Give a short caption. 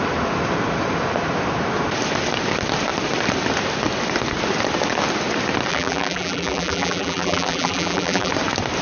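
Steady rain with many separate drops tapping on a surface.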